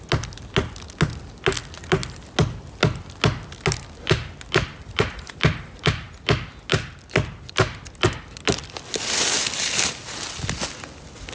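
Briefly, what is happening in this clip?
Stone axe, its head hafted into a wooden handle with pine pitch, chopping into the trunk of a young black walnut sapling.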